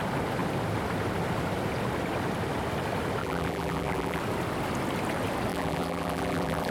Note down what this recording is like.
streams, brook, Rock sound in the water between regions, Zoom H2n MS+XY